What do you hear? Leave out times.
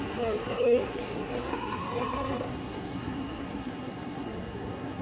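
Alstom X'trapolis electric multiple unit train pulling away, its traction drive giving a whine of several pitches that rises steadily as it gathers speed.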